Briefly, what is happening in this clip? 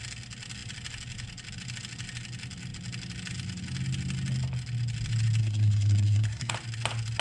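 Timer mechanism of a late-1940s Toastmaster toaster running with a steady low hum and a fine, even ticking haze.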